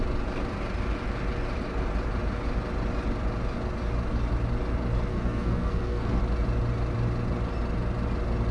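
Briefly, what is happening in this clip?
A loud, steady, engine-like mechanical drone with a deep rumble and several held tones, unchanging throughout.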